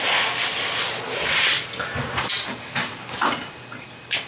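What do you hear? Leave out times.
Hammer beating a spanner flange up under a broken cast-iron toilet flange.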